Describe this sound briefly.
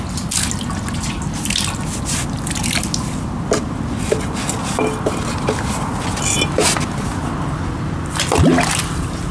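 Water dripping and plopping into a well's water surface: scattered small drips.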